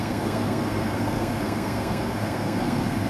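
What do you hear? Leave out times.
Semi-hermetic reciprocating refrigeration compressor running with a steady low hum, mixed with the rushing of the condenser fan.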